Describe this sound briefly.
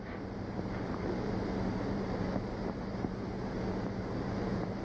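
Steady hiss with a constant low hum, the noise of an old optical film soundtrack.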